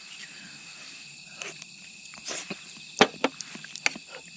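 An eating utensil clinking and tapping against metal camp cookware: a few sharp clinks, the loudest about three seconds in. Insects chirp steadily behind.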